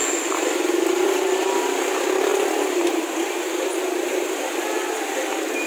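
Street traffic noise: a steady rumble of passing motor vehicles that swells about half a second in and eases off after the middle.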